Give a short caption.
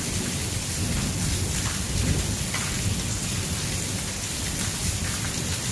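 Steady rain falling on hard surfaces.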